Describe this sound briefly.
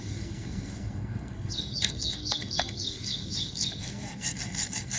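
Dry toothbrush bristles scrubbing over a dusty computer motherboard, a continuous scratchy rubbing of many quick strokes.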